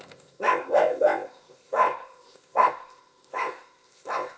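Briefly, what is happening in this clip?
Dogs barking over and over, first in quick runs of several barks.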